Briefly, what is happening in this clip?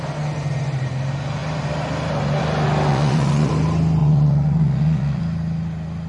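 Pickup truck engines revving hard under load while pushing through deep snow, the note rising and falling with the throttle. It starts with a Ford Ranger.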